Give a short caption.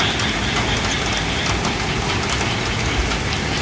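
Rain falling: a soft, steady hiss with many small, scattered drop ticks.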